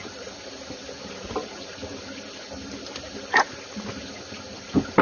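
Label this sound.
water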